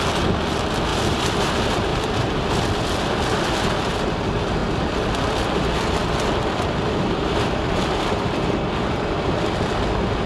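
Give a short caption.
Heavy rain pelting a moving car's roof and windshield, heard from inside the cabin over steady road and engine noise.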